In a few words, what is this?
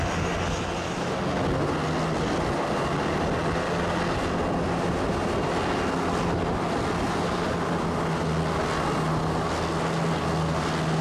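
jet engine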